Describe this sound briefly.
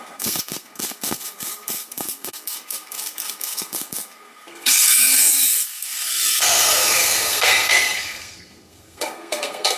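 MIG welder arc crackling as steel square tubing is tack-welded onto a cargo box frame. It comes in loud bursts.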